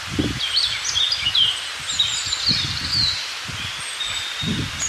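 Small birds chirping in short, high calls over a steady outdoor hiss, with a few dull low thumps.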